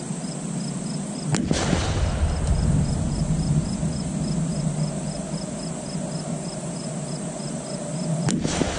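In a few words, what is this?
rifle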